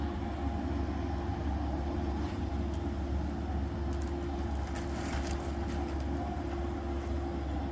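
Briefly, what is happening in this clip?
Merlo Roto telehandler's diesel engine running steadily at working revs with a steady whine over the low drone, while its Woodcracker tree-shear head works on felled limbs.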